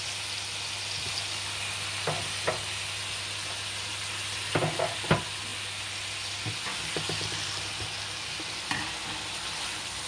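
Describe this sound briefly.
Vegetables and pork sizzling in a nonstick wok while a spatula stirs them, with scattered knocks and scrapes of the spatula against the pan.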